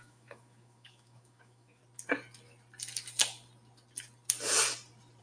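Snow crab leg shell being cracked and pulled apart by hand: a few sharp snaps and clicks, then a short crackling crunch near the end.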